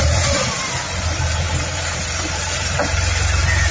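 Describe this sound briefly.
Engine of a mini truck laden with a mini excavator, running and revving as the truck drives forward.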